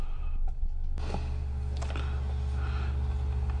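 A loud, steady low rumble with a faint hum above it, and a few faint clicks in the first second or so.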